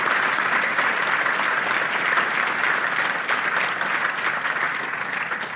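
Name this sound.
applause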